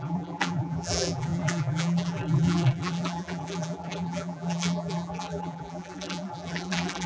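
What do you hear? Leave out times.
Clear plastic zip-lock bag crinkling as it is handled, with many small sharp clicks as the zip track is pressed shut. A faint steady hum runs underneath.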